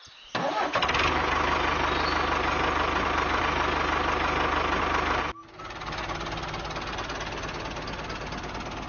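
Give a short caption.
Light clicks of plastic parts as a toy cultivator is clipped onto a toy tractor's hitch, over a low hum with bird chirps.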